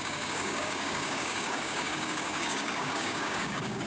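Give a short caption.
Fiat-Kobelco hydraulic excavator's diesel engine running steadily under load while its bucket digs through gravel and rock.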